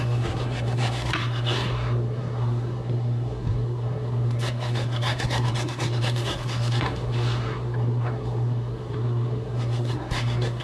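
A kitchen knife saws back and forth through a mango and scrapes along its hard stone, making repeated rasping strokes with a few sharp clicks. A steady low hum runs underneath.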